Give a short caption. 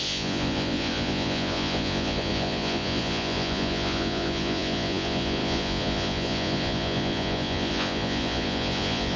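Freight train running at speed, heard from aboard one of its cars: a loud, steady rumble and rattle of wheels on rail.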